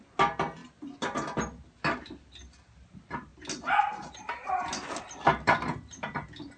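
A dog barking and yelping in short, repeated barks, mixed with sharp clanks of metal tools and parts being handled.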